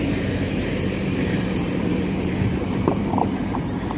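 Engine of a police pickup truck running with a steady low hum close by.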